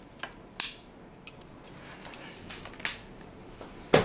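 Sirui T005KX travel tripod being handled: several sharp clicks and knocks from its legs and joints, the loudest about a second in and another near the end.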